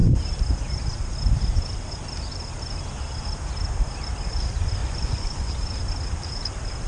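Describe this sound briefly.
Insects chirring steadily at one high, even pitch. Low rumbling noise on the microphone.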